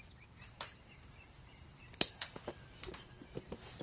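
Scattered light clicks and knocks over faint background, with one sharp click about halfway through.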